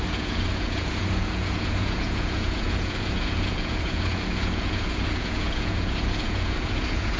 媽興港, Su'ao Township - Next to the pier
Next to the pier, Hot weather, Traffic Sound